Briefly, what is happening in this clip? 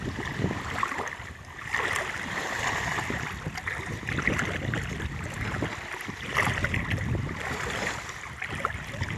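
Wind buffeting the microphone over water sloshing and splashing around someone wading waist-deep through choppy shallow sea water.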